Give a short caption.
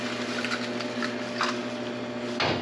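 Steady low hum of a running microwave oven.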